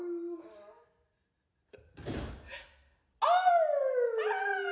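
A Siberian husky puppy and the woman holding it howling together: two long howls that start high and slide down, the first trailing off about half a second in and the second starting about three seconds in with a second voice crossing it. A short breathy rush comes between them.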